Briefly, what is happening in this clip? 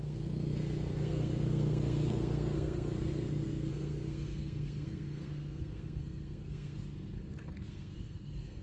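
A motor vehicle passing by.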